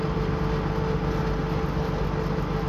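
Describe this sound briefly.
1938 Graham-Bradley tractor's six-cylinder engine running steadily as the tractor drives along at road speed, heard from the driver's seat.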